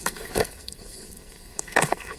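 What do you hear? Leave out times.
Handling sounds: a few light knocks.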